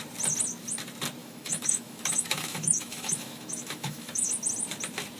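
A kitten's claws scraping and catching on the rope-wrapped post of a cat tree as it climbs, heard as a quick, irregular run of faint short scratches and taps.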